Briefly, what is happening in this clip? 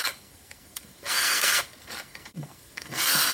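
Makita cordless drill running in three short bursts, the last one the longest, each with a steady high motor whine as the bit goes into a piece of wood. A few light clicks come just before the first burst.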